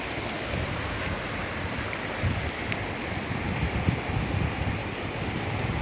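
Wind buffeting the microphone: a steady rushing noise with uneven low gusts, and a couple of faint ticks.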